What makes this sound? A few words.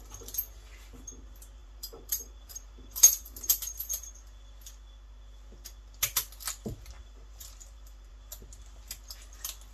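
handcuffs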